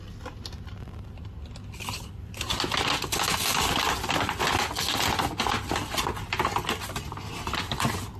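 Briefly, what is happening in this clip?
Rustling and crinkling of a Starbucks paper takeaway bag being opened and unpacked, with quick clicks and taps of handling.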